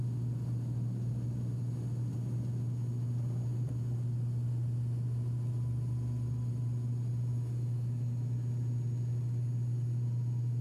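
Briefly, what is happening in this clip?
Turboprop airliner's engines and propellers at takeoff power, heard from inside the cabin as a loud, steady low drone.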